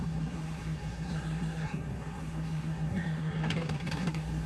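Fishing boat's engine running steadily with a constant low hum, over churning water beside the hull. A few brief clanks come about four seconds in.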